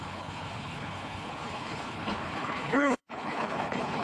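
Steady road-traffic noise, an even hum with no distinct events. About three seconds in comes a short vocal sound, and right after it the sound cuts out completely for a moment.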